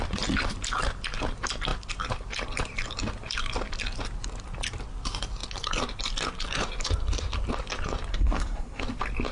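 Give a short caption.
Close-miked chewing and biting of salak (snake fruit) flesh: a dense, continuous run of quick clicks and crunches.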